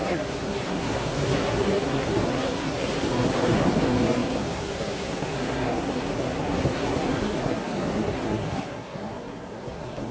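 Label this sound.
wind noise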